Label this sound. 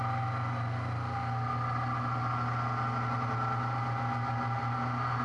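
race car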